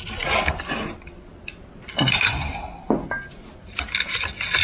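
Tableware being handled: scattered light knocks, clinks and scrapes as a plate of fruit, stemmed glasses and a prosecco bottle are picked up together.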